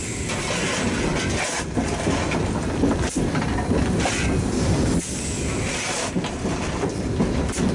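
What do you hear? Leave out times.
Cab of the 2-8-0 steam locomotive Southern Railway 630 under way: a steady rumble from the running engine and rails.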